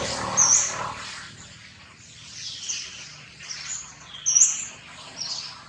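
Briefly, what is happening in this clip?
Birds chirping in many short, high calls scattered throughout, the sharpest peaks being the loudest moments.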